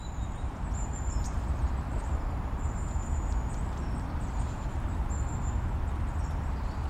Soundscapes > Other
A morning recording from Hopwas Woods, Staffordshire. Zoom F3. Stereo. EM272Z1 Mics.
forest, nature, birds, field-recording, ambience, woods, traffic, woodland, distant-gun-fire